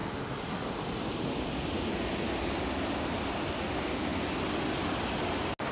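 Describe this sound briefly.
Waterfall: white water rushing and churning steadily through a stone channel.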